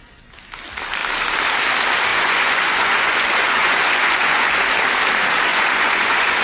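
Audience applause that starts about a second in, after a brief hush, and keeps going steadily.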